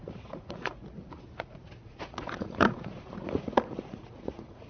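Packed baking-soda cups being crushed and crumbled by hand: a run of irregular soft crunches and crackles, the sharpest about two and a half seconds in.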